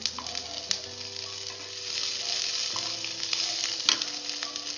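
Onion, capsicum and tomato pieces sizzling in hot oil in a non-stick kadai, stirred with a wooden spatula, with a few sharp knocks of the spatula against the pan.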